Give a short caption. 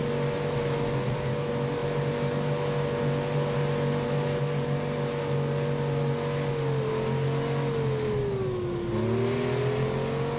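Detroit Diesel 3-53 three-cylinder two-stroke diesel in a Clark 664B skidder, running hard.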